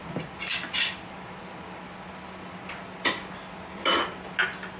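A metal spoon and utensils clinking on ceramic dishes as they are handled and set down on a plate: several short, sharp clinks, a few in the first second and three more later, the loudest about four seconds in.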